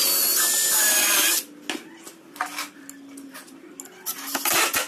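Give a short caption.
Makita cordless drill-driver driving screws into pine: a short burst, several brief bursts.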